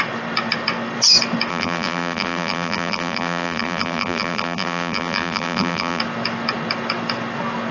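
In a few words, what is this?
clicking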